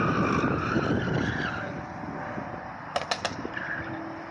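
A car being driven hard on the autocross course: engine under load and tires squealing, the squeal wavering in pitch, dying away after about two seconds. A few sharp clicks follow about three seconds in.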